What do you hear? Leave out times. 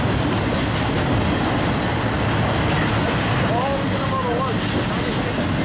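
Trailer-on-flatcar intermodal freight train rolling past close by: a steady, unbroken rumble of steel wheels on rail as the cars go by.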